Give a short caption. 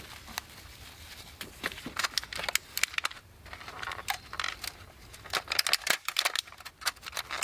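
Crackling and crinkling of plastic food packaging, with sharp clicks, as cling film is pulled off a foam tray of sliced pork belly and a clear plastic clamshell pack is handled.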